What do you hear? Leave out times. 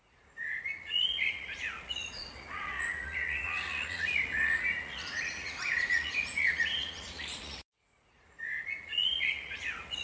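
Small birds chirping over a low steady rumble.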